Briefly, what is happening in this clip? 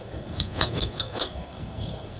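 Fingernail tapping on a Xiaomi Roidmi 3S car charger's plastic body and metal tip. A few faint single clicks come first.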